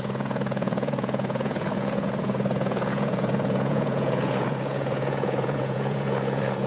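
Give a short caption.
AS350 AStar-type single-engine helicopter running with its rotor turning as it lifts off and hovers.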